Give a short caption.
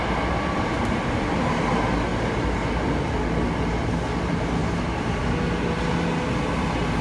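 Steady rumble and hiss of a Tokyo Metro subway train running, heard from inside the passenger car.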